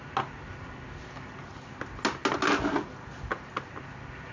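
A few scattered knocks and clicks of hard plastic battery chargers being handled and set down, with a short cluster about two to three seconds in, the loudest near its end.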